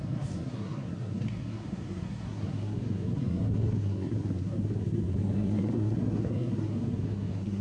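A motorcycle engine running close by, a steady low hum that swells louder from about three seconds in and eases off near the end.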